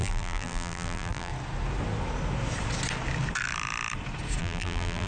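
Steady low rumble of road and engine noise inside a moving car in the rain, with a few faint clicks and a short rasping sound about three seconds in.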